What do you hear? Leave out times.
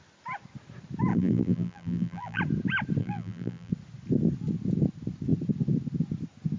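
A pack of hunting hounds (zagar) giving tongue on a hare's trail.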